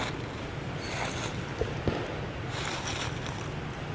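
Tree foliage rustling in short bursts over a steady low rumble of wind, with two small snaps about two seconds in.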